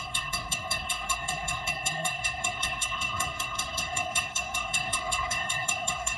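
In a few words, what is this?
level crossing bell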